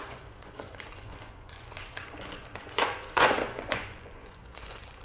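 Plastic label pouch and packing tape being scraped, cut and peeled off a cardboard shipping box with a small blade: scratching and crinkling, with a few short, louder rasps about two and a half to three and a half seconds in.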